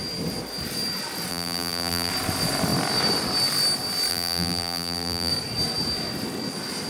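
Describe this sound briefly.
Large radio-controlled scale model of a CH-113 Labrador tandem-rotor helicopter in flight.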